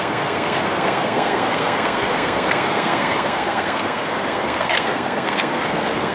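Steady hiss of ocean surf washing onto a beach, with a few faint clicks.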